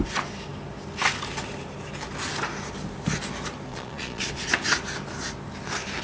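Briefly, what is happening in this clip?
Pages of a thick paperback manga omnibus being turned and handled with cloth gloves: irregular paper rustles, flicks and soft rubbing, some crisp and sharp.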